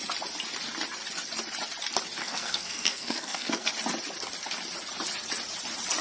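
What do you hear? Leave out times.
A group of pigs slurping and chomping wet feed from a tyre trough, with many small wet clicks, while a spray of water splashes over them and into the trough.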